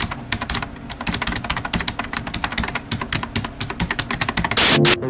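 Fast, irregular clicking of typing on a computer keyboard, several keystrokes a second. Near the end a loud, short burst of noise cuts in, and plucked bass guitar notes begin.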